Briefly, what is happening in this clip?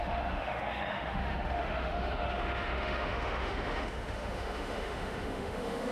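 US Coast Guard MH-60 Jayhawk helicopter flying low overhead. Its rotors make a steady low beat, and its engine whine slides down and back up in pitch as it passes.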